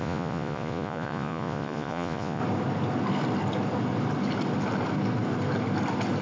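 Swimming-pool water sloshing and lightly splashing as a person swims slowly through it, over a steady outdoor hiss.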